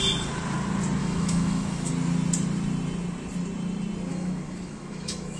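A low, steady hum that swells about half a second in and slowly fades near the end, with a few light clicks.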